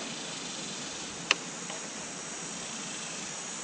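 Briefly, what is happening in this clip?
Steady high-pitched drone of insects.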